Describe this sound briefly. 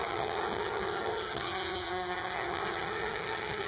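A pack of racing motorcycles passing at high revs, their engine notes rising and falling as they change gear and go by.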